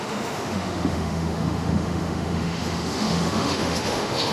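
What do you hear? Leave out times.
Steady construction-site background noise: a low machine hum over an even rumble, with a few faint, short clinks.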